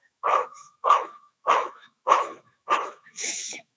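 A person breathing hard during a cardio exercise: six short, sharp breaths about every 0.6 s, in time with the movement, the last one a longer hissing breath.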